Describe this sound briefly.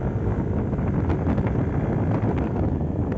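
Wind rushing over the microphone of a Yamaha Aerox V2 scooter riding at speed, with its engine and tyre noise underneath.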